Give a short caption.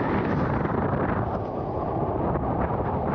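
Strong wind buffeting the microphone: a loud, steady, rumbling rush with no let-up.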